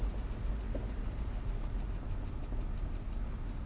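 Steady low rumble of engine and road noise heard from inside the cabin of an older car cruising along.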